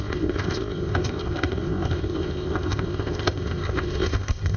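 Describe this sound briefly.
Bicycle riding over paving, picked up by a handlebar-mounted camera: a steady heavy rumble of wind and road noise on the microphone, with frequent small clicks and rattles from the bike.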